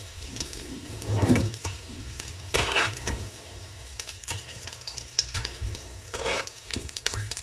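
Shallow oil sizzling faintly in a frying pan as fried macaroni-and-chicken triangles are lifted out with a slotted metal turner. Many small taps and scrapes of the turner against the pan, with a few louder scrapes.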